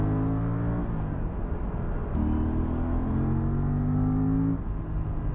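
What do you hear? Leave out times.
Aprilia RS 457's parallel-twin engine running under way, its pitch climbing as it accelerates and falling back again several times, over a steady rush of wind and road noise.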